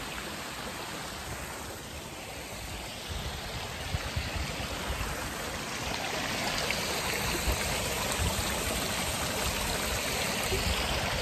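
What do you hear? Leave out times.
Wind rushing over a phone's microphone, a steady hiss with gusty low buffeting that grows a little louder over the stretch.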